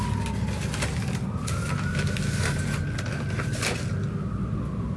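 Distant emergency-vehicle siren wailing, its pitch sliding slowly down and then rising again, over a steady low rumble. Scattered crinkles and clicks of paper wrapping being handled sound close by.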